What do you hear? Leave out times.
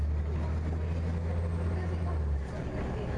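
Scania OmniCity single-deck bus heard from inside the saloon: the engine runs at a steady low note.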